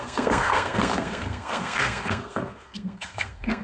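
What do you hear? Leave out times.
A Staffordshire bull terrier puppy chewing and tearing at a cardboard box, with irregular crackling, scraping and rustling of cardboard and short pauses between bouts.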